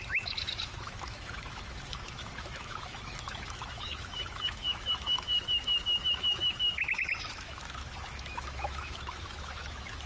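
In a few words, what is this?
bird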